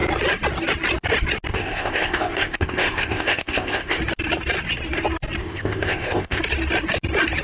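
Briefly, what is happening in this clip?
Close-miked sounds of eating by hand: fingers mixing rice with curry on a plate, heard as faint, irregular small wet clicks and crackles.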